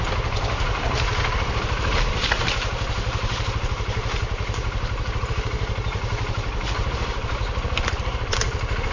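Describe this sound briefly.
Motorcycle running steadily while being ridden on a rough trail, under a heavy low rumble, with scattered short clicks and clatter.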